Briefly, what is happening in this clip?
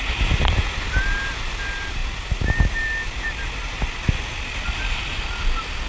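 Outdoor ambience on a handheld camera microphone: a low rumble with irregular thumps, a steady hiss, and several faint, short, high-pitched calls.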